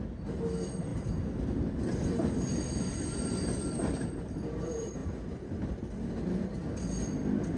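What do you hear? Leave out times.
A subway train rolling slowly through a rail yard's curves and switches, its wheels squealing in repeated high-pitched bursts over a steady low rumble.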